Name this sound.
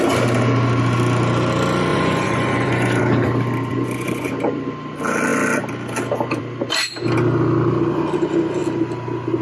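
drum sander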